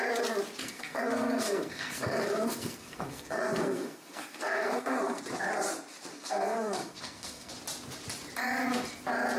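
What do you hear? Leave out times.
Kerry blue terrier puppies growling as they play-fight.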